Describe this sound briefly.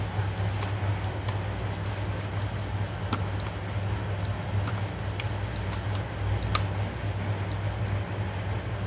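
Scattered light clicks and taps of plastic laptop parts being handled as the opened keyboard deck and its ribbon cable are worked on, over a steady low hum.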